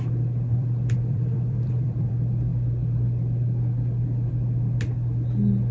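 Steady low hum of a small room, with three short sharp clicks: one about a second in and two more near the end.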